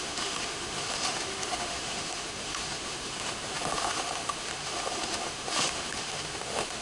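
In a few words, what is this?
hermit crab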